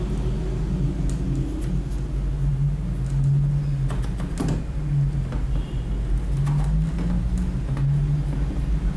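The small 220 V gear motor of an incubator egg turner hums steadily, turning its worm gear and the plastic rollers very slowly. Scattered light clicks and knocks come from hand tools being handled on the plastic tray.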